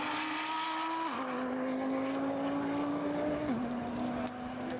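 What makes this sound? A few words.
race car engine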